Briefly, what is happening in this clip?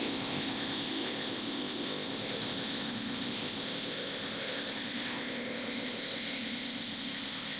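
Pro Stock pulling tractor's diesel engine at full power, pulling the sled.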